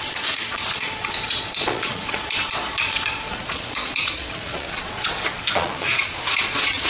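Wooden chopsticks clicking and scraping against a ceramic rice bowl as rice is shovelled from the bowl into the mouth, in many quick, irregular taps.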